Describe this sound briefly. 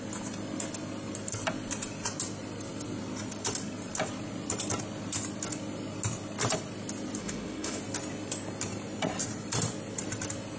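Keys on the Amiga 1200's keyboard being pressed: irregular clicks.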